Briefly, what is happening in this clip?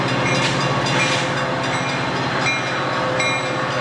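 Metra commuter train passing.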